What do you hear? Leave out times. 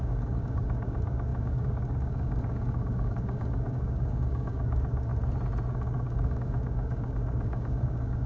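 Magpie electric spinning wheel running steadily, its motor and whirling flyer giving an even hum.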